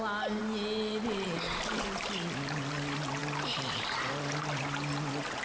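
A shallow stream trickles faintly over stones. A child gives a short giggle at the start, and low held tones sound in the middle.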